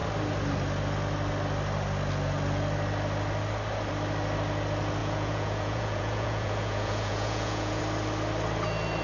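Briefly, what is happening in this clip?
Bobcat A300 Turbo skid-steer loader's turbocharged diesel engine running steadily as the machine is driven about, its note shifting now and then with load.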